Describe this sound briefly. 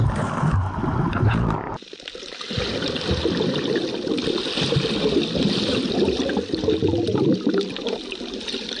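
Muffled water sloshing and gurgling heard through a camera held underwater in the sea, as a swimmer moves about.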